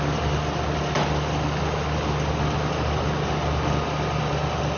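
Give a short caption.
Nordyne air-conditioner condensing unit running during a pump-down, its compressor and condenser fan humming steadily with the liquid line shut, pulling the refrigerant into the condenser.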